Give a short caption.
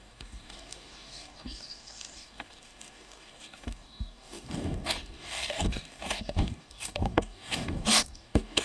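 Kitchen knife slicing and scraping through fish flesh and skin on a wooden cutting board, with short clicks and taps of the blade on the board.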